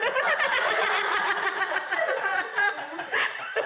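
Several people laughing excitedly at once, a dense, pulsing run of laughter with no words.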